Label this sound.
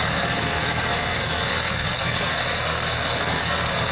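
tractor engine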